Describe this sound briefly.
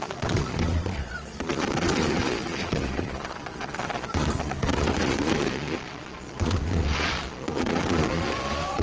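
Fireworks display bursting overhead.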